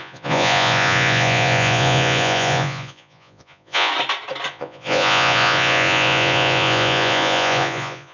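Cordless power driver with a Torx 40 bit spinning out the screws that hold a washing machine's concrete counterweight to the drum tub. It runs twice, steadily, for about two and a half seconds each time, with a short pause between.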